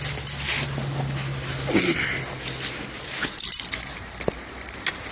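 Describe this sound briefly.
Keys jangling and gear being handled.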